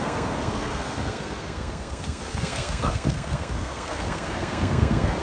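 Small waves washing in over sand at the shoreline, the hiss of the wash swelling about two and a half seconds in, with wind rumbling on the microphone.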